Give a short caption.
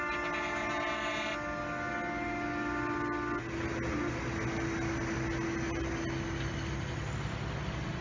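Self-propelled forage harvesters chopping corn for silage, their heavy engines running.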